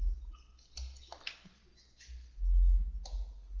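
A few light, scattered clicks from handwriting on a computer with a mouse or pen, over a low rumble of desk or microphone handling that swells near the end.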